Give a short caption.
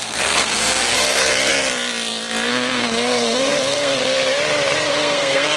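Dirt bike engine revved in a series of quick throttle blips.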